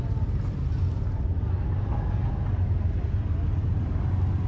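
Steady low rumble of busy street-market ambience, with faint voices in the background.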